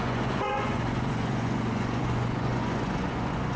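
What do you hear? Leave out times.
Busy city street traffic: engines and tyres passing steadily, with a few short vehicle horn toots.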